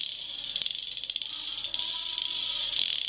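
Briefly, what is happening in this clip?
Insects trilling steadily in a high-pitched chorus, a dense rapid pulsing that does not let up.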